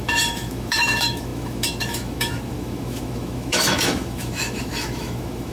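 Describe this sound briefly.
A frying pan and plate clinking and scraping on a gas stovetop.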